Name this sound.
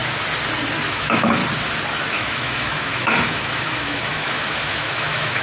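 frying pan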